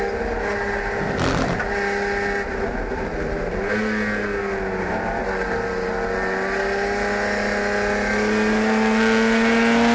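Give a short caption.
BMW E30 race car's engine heard from inside the cockpit under full acceleration, the revs climbing steadily through a gear.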